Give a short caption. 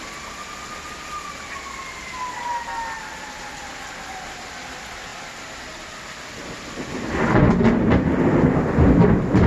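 Heavy rain hissing steadily through a thunderstorm.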